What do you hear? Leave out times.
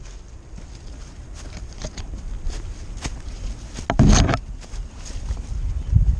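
Footsteps of a hiker on a rocky, leaf-strewn mountain trail, with a few sharp knocks scattered through it.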